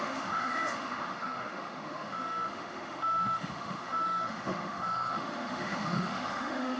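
SDLG wheel loader reversing: its back-up alarm beeps steadily about once a second over the rumble of its diesel engine.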